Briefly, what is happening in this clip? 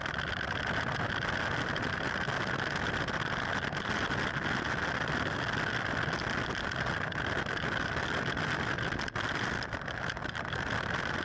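Hard plastic wheels of a Big Wheel ride-on trike rolling fast down an asphalt street, heard from a camera mounted on the trike: a loud, steady rolling and rattling noise.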